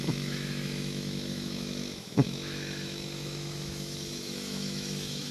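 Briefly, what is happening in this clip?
Suzuki JR50 children's motorbike, its small two-stroke single running steadily at low revs.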